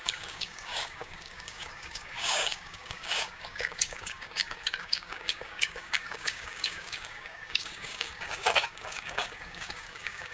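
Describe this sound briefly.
A person chewing and eating braised pork off the bone: many irregular wet mouth clicks and smacks, with a few louder ones scattered through.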